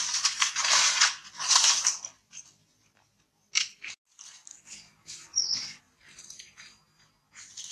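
Dry fallen leaves rustling and crackling under scuffling young monkeys, in loud bursts over the first two seconds or so, then scattered quieter rustles after a short pause. A brief high chirp sounds a little past the middle.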